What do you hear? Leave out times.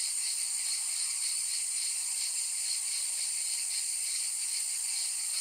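A chorus of cicadas making a dense, steady high-pitched buzz with a fine pulsing texture.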